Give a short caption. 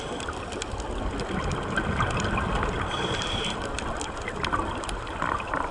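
Scuba regulator breathing underwater.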